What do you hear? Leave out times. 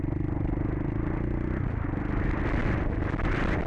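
Kawasaki Bayou 220 ATV's single-cylinder four-stroke engine running steadily as it drives across grass. Wind rushes over the microphone in repeated gusts on top of it.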